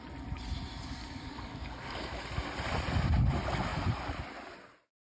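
An elephant splashing and sloshing in pond water, with wind rumbling on the microphone. The loudest rush comes about three seconds in, and the sound cuts off suddenly about four and a half seconds in.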